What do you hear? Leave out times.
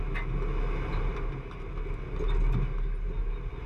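Jeep engine running steadily at low revs as it crawls over rocky ground, with a few scattered clicks and knocks of rock under the tyres.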